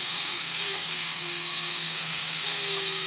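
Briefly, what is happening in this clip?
Steady abrasive scraping of metal being worked.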